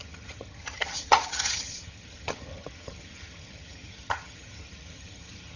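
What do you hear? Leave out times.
Kitchen handling noises while brown sugar is measured into a cup.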